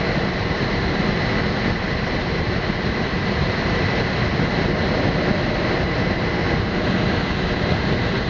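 Steady rush of air around the cockpit of a Slingsby Capstan glider on aerotow, mixed with the drone of the tow plane's engine ahead. A faint, steady high tone runs through it.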